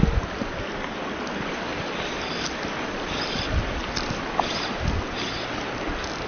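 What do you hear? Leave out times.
Steady rush of fast-flowing creek water, with a few brief low thumps.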